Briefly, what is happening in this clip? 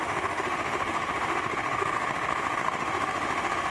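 A machine runs steadily on the flight line: an engine with a rapid, even pulse and a steady whine on top.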